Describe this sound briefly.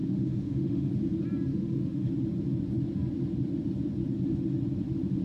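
Boeing 767-300 airliner cabin noise at a window seat over the wing during descent: a steady low rumble of engines and airflow, with a few steady low tones.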